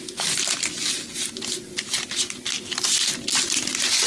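Card packaging being handled, crinkling and rustling in a quick run of crackles that starts about half a second in.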